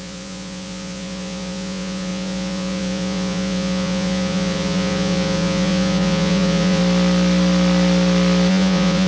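Steady electrical hum: a low buzz made of several unchanging tones over faint tape hiss, growing slowly and evenly louder.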